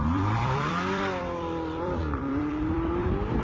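A sports car's engine revving hard as it pulls away. Its pitch climbs, drops back about a second in, then climbs again.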